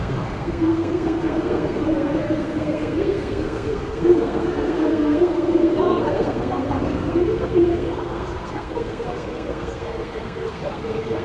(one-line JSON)
{"title": "Jana Pawła, Siemianowice Śląskie - kids party at the main square", "date": "2019-05-25 12:05:00", "description": "kids party with amplifier and bouncy castle at the main square, echoes\n(Sony PCM D50)", "latitude": "50.31", "longitude": "19.03", "altitude": "275", "timezone": "GMT+1"}